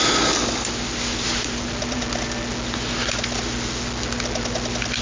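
Small metal parts of an antique Remington double-barrel derringer handled during reassembly: a brief rustle, then a few light, separate clicks, the loudest about five seconds in.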